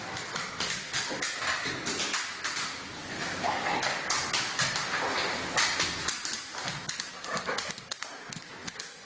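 A dog's claws clicking and tapping in a quick, irregular run of clicks over a steady hiss. It fades away near the end.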